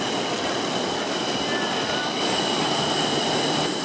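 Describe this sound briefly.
Engines of a formation of small propeller aerobatic aircraft flying overhead: a loud, steady noise with a faint steady high tone running through it.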